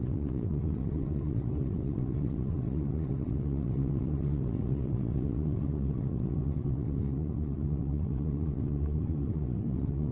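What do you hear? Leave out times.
Steady low rumble of an Airbus A330's jet engines and airflow heard from inside the passenger cabin, holding an even level without rising or falling.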